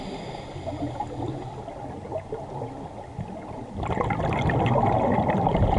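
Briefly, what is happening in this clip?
Scuba diver breathing through a regulator.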